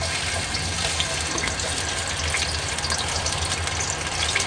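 Pieces of onion sizzling in hot olive oil in a steel pot: a steady hiss with scattered small crackles. A steady low hum runs underneath.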